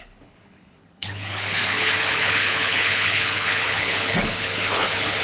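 Numatic Hetty HET 160 bagged cylinder vacuum cleaner switched on with a click about a second in, its motor spinning up within half a second to a steady running hum over a loud rush of air. A brief knock a little past the middle.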